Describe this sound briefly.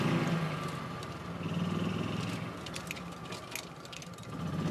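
Golf cart driving over grass.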